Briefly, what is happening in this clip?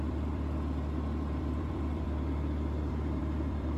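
Compact tractor engine running steadily as the tractor drives along slowly, heard up close from on the tractor.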